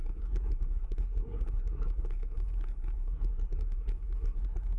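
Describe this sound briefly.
Steady low rumble of wind buffeting a camera microphone on a road bike's handlebars at speed, mixed with tyre and road noise.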